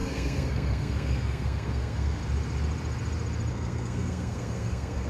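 Steady low rumble of wind on the microphone mixed with road traffic.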